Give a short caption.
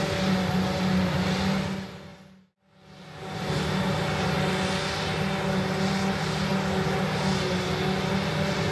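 Claas Jaguar 960 self-propelled forage harvester running at working load as it chops hay, a steady engine-and-machinery sound with several held whining tones over a hiss.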